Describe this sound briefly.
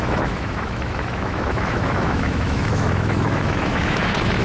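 Cruiser motorcycle engine running at road speed, heard from the handlebars under heavy wind buffeting on the microphone.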